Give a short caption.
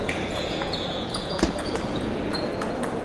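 Table tennis balls clicking off rackets and tables in quick irregular knocks, from this rally and the other tables around it, over a murmur of voices in a large echoing hall.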